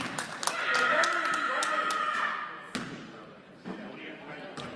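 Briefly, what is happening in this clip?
A basketball bouncing on a hardwood gym floor.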